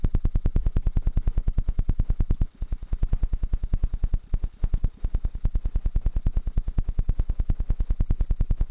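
Small air-cooled Scammell engine running with a fast, even beat of about eight firing pulses a second. It dips and stumbles briefly a few times about three and four and a half seconds in.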